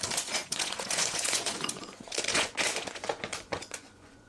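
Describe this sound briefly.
Kitchen food-prep sounds: a wooden spoon tapping and scraping in a glass bowl of yogurt, with many small clicks and knocks.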